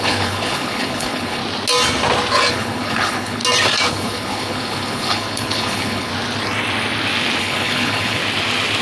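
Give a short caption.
Flat metal spatula (khunti) scraping and clinking against a wok (kadai) as a mixed-vegetable curry is stirred and broken up.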